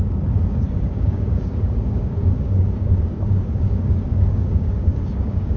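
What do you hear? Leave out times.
Car driving, heard inside the cabin: a steady low rumble of engine and road noise.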